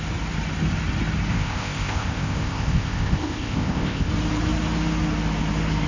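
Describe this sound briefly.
Engine running steadily at idle, a low hum with a few held tones.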